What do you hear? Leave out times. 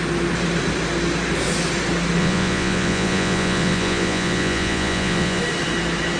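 TTC subway train pulling out of an underground station, with a steady electrical hum and a faint high whine from its motors.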